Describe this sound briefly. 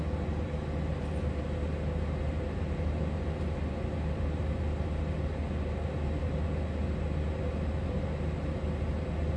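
Steady low drone inside a parked airliner's cabin, with a faint steady hum higher up.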